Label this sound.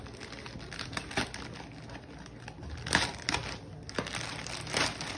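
plastic bag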